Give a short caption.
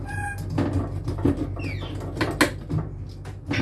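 Knife cutting through baked almond-topped crackers: an irregular run of sharp crunches and cracks, with a few short squeaks, over a steady low hum.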